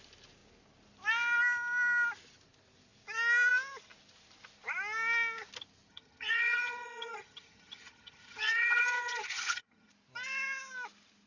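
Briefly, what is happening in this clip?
A cat shut in a mesh pet carrier in a car meowing loudly over and over.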